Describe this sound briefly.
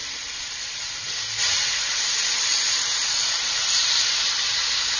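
Masala-coated pieces of suckermouth armoured catfish sizzling in hot coconut oil in a frying pan over a wood fire.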